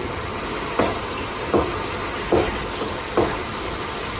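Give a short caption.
Tomatoes sizzling in a karahi over high heat as they are cooked dry.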